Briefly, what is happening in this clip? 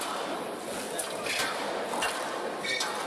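Squash rally: the ball struck by racquets and smacking off the court walls in a string of sharp knocks at an uneven pace, with crowd chatter all through.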